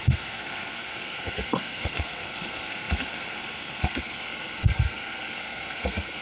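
Computer mouse and keyboard clicks, heard as scattered soft, low knocks over a steady faint hiss. There are two close together near the start, a few lighter ones, and the loudest about four and a half seconds in.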